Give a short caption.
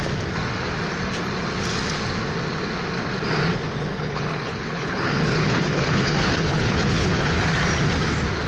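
City bus heard from inside the cabin while driving: a steady engine run with road noise from the wet street, swelling and easing with speed.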